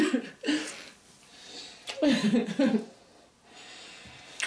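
Human voices in several short, wordless bursts with breathy exhales, the emotional vocal sounds of people embracing.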